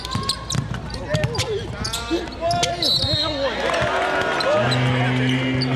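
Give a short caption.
Indoor basketball game sound: a basketball dribbling on the hardwood under the voices of players and crowd in a large gym.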